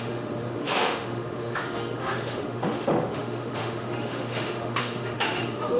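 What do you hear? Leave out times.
Irregular metal clanks and knocks from handling a V8 engine hanging on an engine hoist, scattered through most of the stretch, over a steady background hum.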